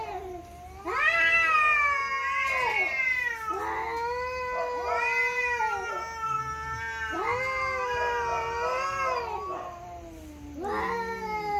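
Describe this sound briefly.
Two cats caterwauling at each other in a standoff: long, drawn-out yowls that rise and fall in pitch, coming one after another.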